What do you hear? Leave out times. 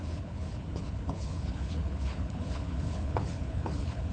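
Wooden spatula scraping and stirring semolina being roasted in a nonstick wok, with a few light clicks scattered through the stirring.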